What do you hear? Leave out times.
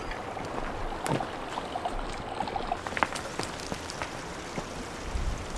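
River water flowing steadily, with scattered sharp clicks and knocks over it.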